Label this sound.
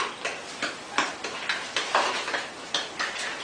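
spoon stirring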